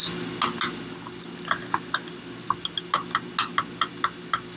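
Computer mouse clicking repeatedly: about fifteen short, sharp clicks at an uneven pace of roughly three a second, as lines are drawn on screen.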